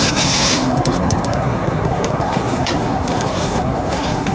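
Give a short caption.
Cedar plank dragged across metal grill grates onto a plate with tongs.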